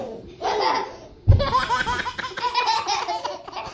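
Young children laughing hard in repeated bursts, with a single thump about one and a half seconds in.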